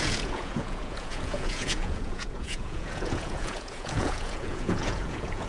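Wind buffeting the microphone and sea water washing along the hull of a small boat, steady throughout, with a few short sharp sounds scattered through it.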